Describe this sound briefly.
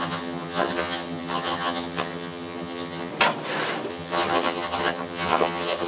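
Irregular small metal clicks and clinks of a box wrench turning the nuts on the column's bottom tie rods, tightening them down against the flange.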